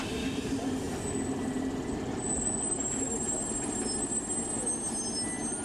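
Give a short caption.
SKPL ex-DB class 614 (SN84) diesel multiple unit rolling slowly alongside the platform, its diesel engine running steadily.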